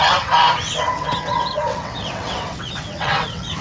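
Chicks peeping in a steady run of short, high chirps, about three a second, with lower chicken clucking mixed in.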